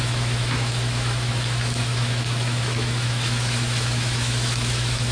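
Butter, garlic and freshly added chopped cilantro sizzling in a frying pan, with fine crackles and pops, stirred with a spatula in the second half. A steady low hum runs underneath.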